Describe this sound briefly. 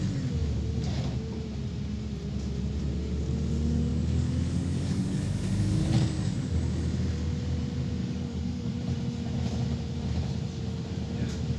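Wright StreetLite Max bus's DAF engine heard from inside the saloon: idling.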